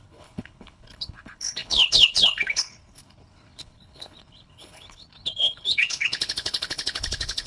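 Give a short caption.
Wild birds chirping.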